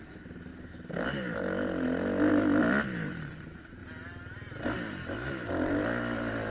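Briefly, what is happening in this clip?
Dirt bike engine revving hard, rising and dropping over and over as the throttle is opened and shut through the track's corners and jumps, with scattered knocks from the bumps, heard close up from an onboard camera.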